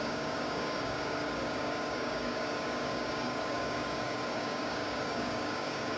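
Kärcher hot-water pressure washer running steadily, its motor, pump and oil burner going, while its water jet sprays into a plastic barrel that is filling.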